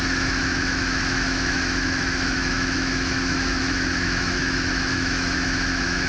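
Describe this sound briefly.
Light propeller aircraft in cruise flight: its engine and propeller drone steadily and loudly.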